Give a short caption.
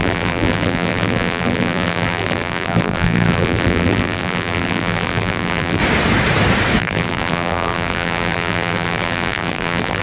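Steady rain ambience.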